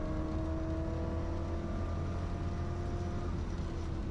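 Ford Escort Mexico rally car's engine heard from inside the cabin, accelerating with its pitch rising steadily for about three and a half seconds, then the note drops. A loud low rumble from the car runs underneath.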